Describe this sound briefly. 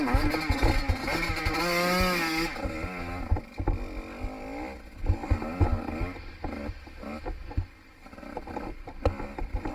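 Two-stroke enduro dirt bike engine revving up and backing off again and again as it is ridden over rough trail.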